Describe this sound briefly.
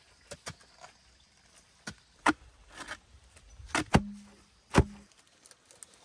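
Irregular sharp chopping knocks of a blade striking bamboo, about ten strikes at uneven intervals.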